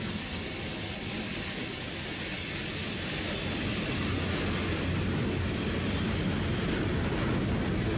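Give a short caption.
Loaded iron ore hopper cars of a long freight train rolling past, steel wheels on rails: a steady, loud rumble and rail noise, with thin high-pitched tones coming and going.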